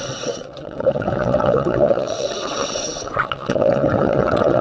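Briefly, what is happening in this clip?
A scuba diver breathing through a regulator underwater: a short hissing inhale through the regulator.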